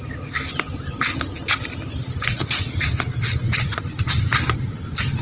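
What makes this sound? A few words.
footsteps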